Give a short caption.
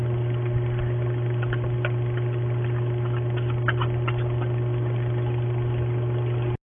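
Steady electrical hum from a security camera's built-in microphone.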